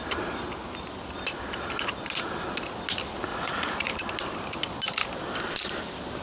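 Aluminium tube frame of a small folding camp table being folded up: a run of sharp, irregular metal clicks and clinks, several close together.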